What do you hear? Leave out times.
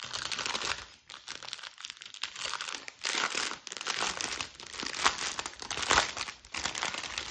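Small plastic bags of diamond-painting drills crinkling as they are handled and sorted, in uneven spurts of rustling.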